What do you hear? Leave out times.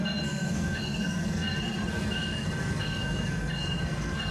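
Union Pacific diesel locomotives creeping past a grade crossing, their engines running with a steady low drone, while the crossing's warning bell rings steadily.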